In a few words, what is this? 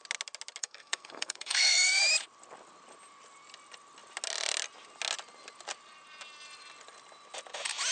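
power drill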